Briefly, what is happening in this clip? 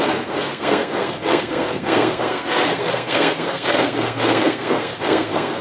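Stiff plastic-bristled push broom scrubbing a soapy, wet rug on concrete in quick, steady back-and-forth strokes, each a wet rasping brush sound.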